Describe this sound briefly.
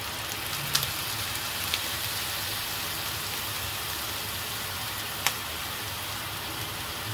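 Lamb offal sizzling steadily in a frying pan.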